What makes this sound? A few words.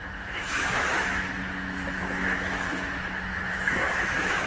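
waves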